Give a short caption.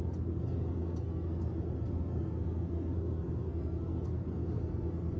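Cabin drone of a Dash 8-400 on approach, from the Pratt & Whitney PW150A turboprops and their propellers.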